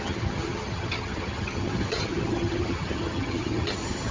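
Three short sharp clicks of utensils, chopsticks and a spoon, tapping against a plate of noodles.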